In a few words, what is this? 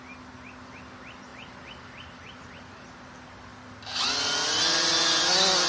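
drone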